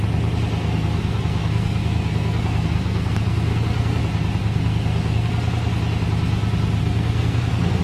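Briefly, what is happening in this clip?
Cobra replica's Mustang-donor engine running through its newly fitted side-exit exhaust pipes, idling steadily.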